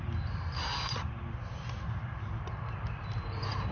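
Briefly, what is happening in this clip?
Black & Decker 18V cordless drill driving a long screw through a downspout into a wooden stake: the motor runs steadily under load.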